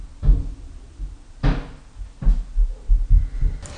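Several dull, irregular knocks and bumps as a smartphone is handled and pressed against a wooden workbench. Near the end they give way to a faint steady hiss.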